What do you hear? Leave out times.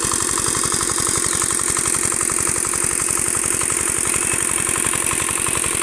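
A small engine running steadily at idle, with a rapid, even pulsing.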